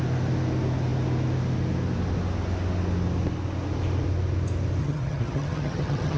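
Steady low drone of ship's engine-room machinery heard from inside the main engine's crankcase, a strong hum whose tone shifts a little a few times; the main engine itself is stopped.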